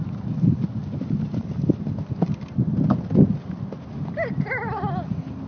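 Hoofbeats of a grey horse moving loose over a sand arena, irregular dull thuds. Near the end a faint wavering whinny starts high and falls.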